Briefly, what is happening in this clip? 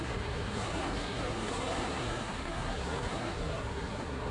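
Motorcycle riding through city traffic: its engine runs steadily under a constant rush of wind and road noise, with other vehicles going by.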